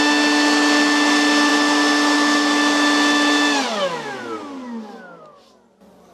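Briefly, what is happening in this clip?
Makita leaf blower running.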